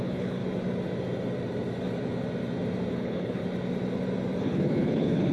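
Bugatti Veyron's quad-turbo W16 engine and tyre noise, heard from inside the cabin while cruising, with a steady low drone. About four and a half seconds in it swells louder as the car accelerates.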